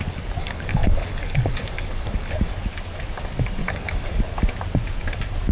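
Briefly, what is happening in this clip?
Underwater sound picked up by a GoPro in its waterproof housing.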